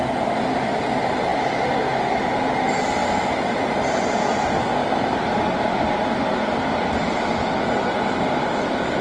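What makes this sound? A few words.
truck engine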